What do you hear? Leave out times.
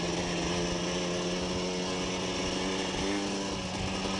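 Year-2000 Yamaha Blaster's 200cc single-cylinder two-stroke engine, fitted with a Doma Racing full exhaust, running under way at fairly steady revs.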